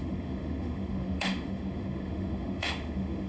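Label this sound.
metronome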